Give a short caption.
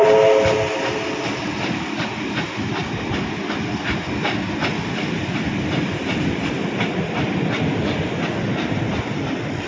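Double-headed steam locomotives, R766 and 5917, working a train past at speed with a steady beat of exhaust and hiss of steam.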